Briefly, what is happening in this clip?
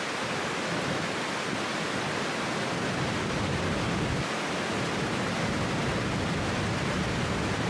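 Water pouring over a low concrete weir and rushing through rocks below it: a steady, unbroken rush of falling water.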